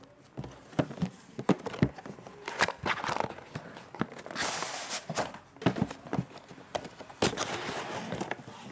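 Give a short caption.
Close-up handling of a cardboard graphics-card box: a string of taps, knocks and scrapes as it is turned over and opened.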